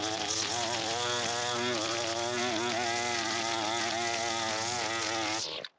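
Gas-powered two-stroke string trimmer running, its engine speed rising and falling as it cuts along the ground. Near the end the sound breaks off for a moment and a steadier engine at an even pitch takes over.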